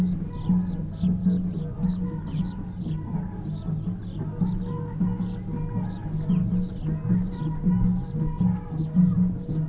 Community Centre, Tissardmine, Marokko - Moroccan Berber Wedding
Recorded with Sennheiser ME66, Mono